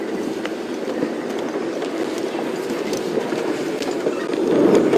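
Open game-viewing vehicle driving slowly off-road: the engine runs steadily with light rattles and clicks from the vehicle, getting louder near the end.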